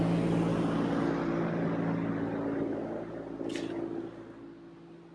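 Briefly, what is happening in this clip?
A large fan running.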